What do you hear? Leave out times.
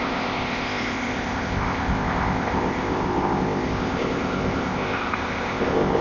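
Steady distant city traffic noise with a constant low hum underneath.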